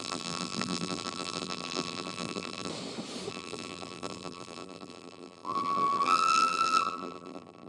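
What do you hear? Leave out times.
Narrow-gauge steam locomotive and its wooden carriages passing close by, with steam hissing around the wheels and wheels clicking over the rail joints, growing louder as it draws level.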